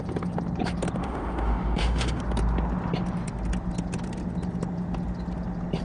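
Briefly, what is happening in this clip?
Hand screwdriver tightening the screws of a soft-top frame's side rail.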